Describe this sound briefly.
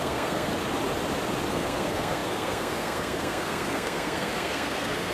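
Stream water pouring over a low concrete weir and rushing through a rocky channel below: a loud, steady rush.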